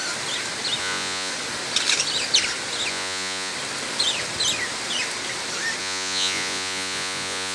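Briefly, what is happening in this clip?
Budgerigars chirping: scattered short, high chirps, some falling in pitch, over a steady background hiss.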